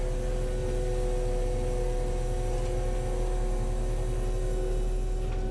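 Compact track loader's diesel engine and hydraulic drum mulcher running under load while grinding brush, heard from inside the cab: a steady low rumble with a steady whine over it.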